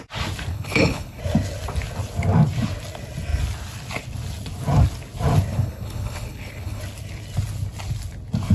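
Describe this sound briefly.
Gloved hand squeezing and kneading raw ground pork and sliced boiled pork skin in a pot: irregular wet squelches.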